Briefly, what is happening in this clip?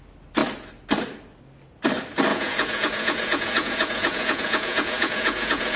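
A Piaggio Fly 125 scooter's electric starter, boosted from a separate battery through jump leads, cranks its 125 cc engine. Two short blips come first.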